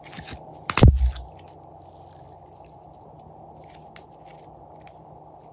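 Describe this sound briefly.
Glossy slime being handled: scattered faint clicks and crackles as it is squeezed and stretched.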